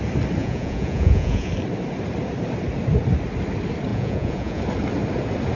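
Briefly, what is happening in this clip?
Sea surf washing on a rocky shore, with wind buffeting the microphone in a few low bumps.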